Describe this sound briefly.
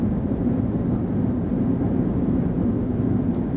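Steady cabin drone inside an Airbus A340-300 descending on approach: engine noise and airflow over the fuselage, an even low hum with no changes.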